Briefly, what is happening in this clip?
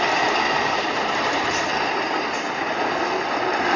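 Tatra 815 8x8 trial truck's diesel engine running under load and revving as it works through deep sand.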